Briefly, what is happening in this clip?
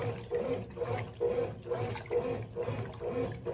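Brastemp Baby Mondial 4 kg top-load washing machine agitating a load. Its Dual Action agitator swishes the water and clothes back and forth in a fast, even rhythm, over the steady hum of the motor. This is the wash stage, with the load rolling over well.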